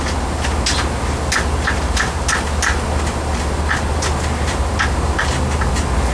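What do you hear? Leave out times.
Small metallic clicks and clinks at irregular intervals from a drill bit and hardware being handled, over a low steady hum.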